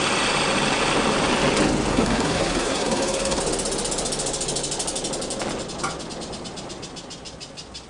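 A Delta drum sander's motor spinning a large cloth buffing wheel on its drum shaft: a loud mechanical rush just after start-up, which drops about two seconds in. The machine then coasts down, fading, with a rapid, even ticking that slows as the wheel winds down.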